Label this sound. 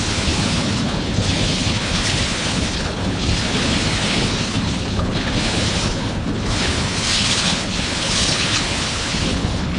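bow wave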